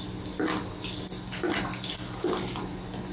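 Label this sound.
ink bottle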